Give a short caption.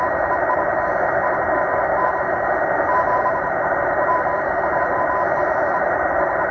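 Shortwave receiver in upper-sideband mode hissing with static, with a steady high whistle and a faint Morse code tone keying on and off beneath the noise: the weak CW signal of the M12 number station.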